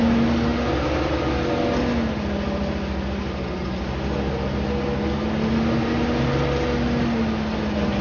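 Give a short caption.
GAZ-66 truck's engine heard from inside the cab, pulling the truck off-road, its pitch rising and falling with the throttle.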